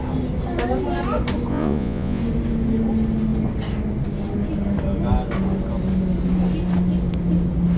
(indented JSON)
{
  "title": "Delft, Nederland - In the Sprinter",
  "date": "2012-11-06 15:40:00",
  "description": "Inside the Sprinter train between Rotterdam, Delft and Den Haag.\n(Zoom H2 internal mics)",
  "latitude": "52.00",
  "longitude": "4.36",
  "altitude": "2",
  "timezone": "Europe/Amsterdam"
}